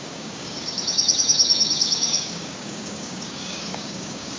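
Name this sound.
songbird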